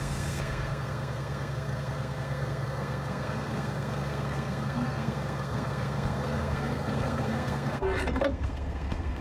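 Diesel semi-truck engine idling steadily, with a sharp knock about eight seconds in as frozen snow is struck off the flatbed trailer's underside.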